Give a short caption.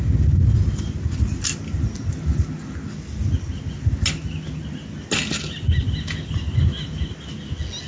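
Hand pruning shears snipping orange tree branches.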